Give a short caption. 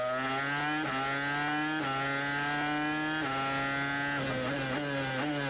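Renault R25 Formula 1 car's 3.0-litre V10 at full racing revs.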